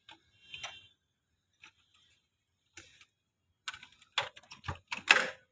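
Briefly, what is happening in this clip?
Irregular clicks, knocks and scraping of a plastic air-filter housing cover being handled on a JCB engine, with its clips and latch being worked by hand.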